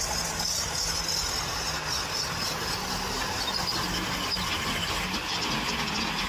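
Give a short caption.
Diesel engines of a backhoe loader and farm tractors running with a steady low hum, with scattered sharp knocks.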